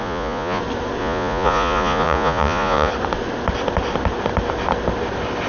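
Plastic stylus tip tapping and clicking on a pen tablet while handwriting numbers: a dozen or so irregular sharp ticks starting about one and a half seconds in, over a faint steady electrical hum.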